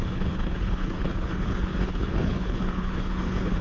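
Wind rush on the microphone at freeway speed, over the steady drone of a BMW S1000XR's inline-four engine cruising.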